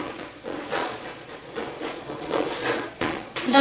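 Chalk writing on a blackboard: an irregular run of short taps and scrapes as a word is written.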